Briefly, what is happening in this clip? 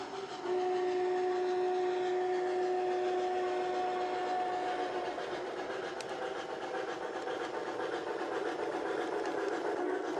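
Sound-equipped model steam locomotive blowing its whistle in four blasts, long, long, short, long: the grade-crossing signal.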